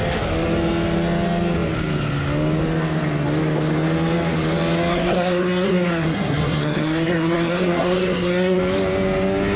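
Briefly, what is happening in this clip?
Yamaha Phazer snowmobile's two-stroke twin engine running under way, its note rising and falling repeatedly with the throttle.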